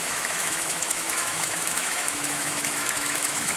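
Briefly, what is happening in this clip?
Steady rush of flowing water.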